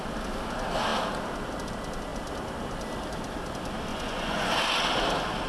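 Steady road and engine noise heard from inside a moving car's cabin, with two swells of passing-vehicle noise: a small one about a second in and a louder one about five seconds in as an oncoming garbage truck goes by.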